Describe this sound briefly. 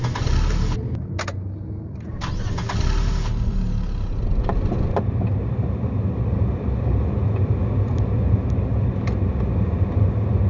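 Car started with the ignition key.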